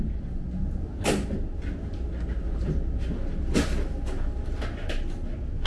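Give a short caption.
Hotel room door and entryway handling noises.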